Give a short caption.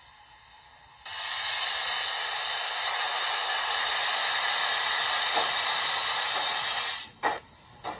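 Steam-locomotive sound played by a model's ESU LokSound V4 Micro DCC sound decoder through a small speaker.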